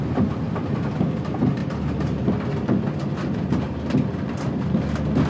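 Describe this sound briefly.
Heavy rain on a vehicle's roof and windshield.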